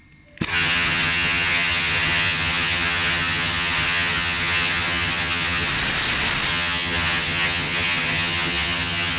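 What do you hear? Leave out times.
Dry ice blasting gun firing a jet of compressed air and dry ice against metal.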